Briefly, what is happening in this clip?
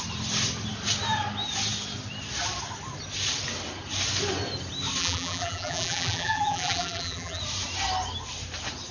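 A long-handled broom sweeping a dirt and gravel yard in a steady rhythm of short scratchy strokes. Chickens and a rooster call several times over the sweeping.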